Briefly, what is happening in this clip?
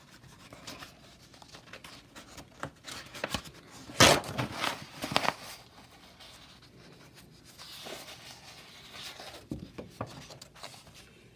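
Sketchbook paper rustling and being handled in a quiet room: scattered soft rustles and light taps.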